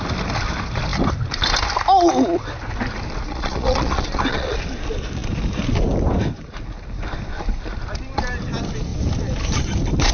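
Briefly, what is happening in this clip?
Wind buffeting the helmet or bar-mounted action camera's microphone while a mountain bike descends a dirt trail at speed, with the tyres rumbling over the ground. The rush surges and drops as the speed changes.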